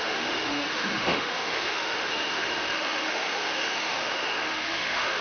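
Handheld hair dryer blowing steadily at high power, with a thin steady motor whine under the rush of air. A brief knock about a second in.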